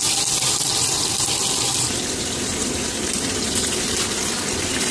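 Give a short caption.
Chicken wings frying in hot oil in a nonstick pan.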